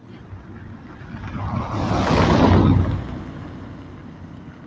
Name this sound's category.
Sound effects > Vehicles